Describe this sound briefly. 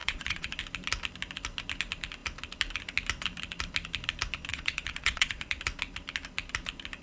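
Fast typing on a Noir Z2 gasket-mounted mechanical keyboard with SP-Star Yanyu switches, an FR4 plate and PBT keycaps: a rapid, continuous run of keystrokes with a few short pauses.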